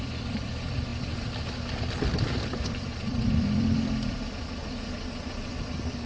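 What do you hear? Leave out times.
Vehicle engine idling steadily, with a few sharp clicks and knocks.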